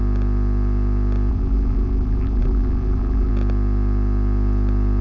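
Loud, steady electrical mains hum, a low drone with a stack of buzzing overtones, over a faint hiss, with a few faint clicks.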